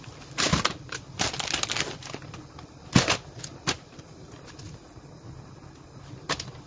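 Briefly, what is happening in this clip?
Plastic instant-noodle wrapper crinkling and crackling as it is torn open and handled.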